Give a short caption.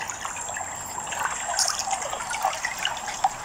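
Swimming pool water lapping and trickling, with many small drips and splashes.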